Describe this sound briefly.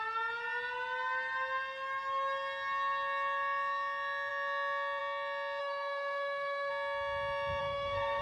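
Two rooftop mini electromechanical sirens winding up together.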